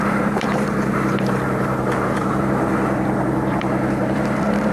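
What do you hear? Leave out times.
An armoured vehicle's engine running at a steady idle, with a few sharp clicks scattered through.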